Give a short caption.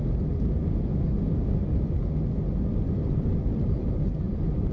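Steady cabin rumble inside an Airbus A319 taxiing on the ground: its jet engines at low thrust, with a faint whine over the deep, even roar of the engines and the wheels on the concrete.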